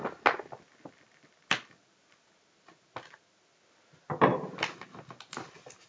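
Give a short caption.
Irregular knocks, clunks and short rustles of hands-on building work inside a small room, with quiet gaps between them.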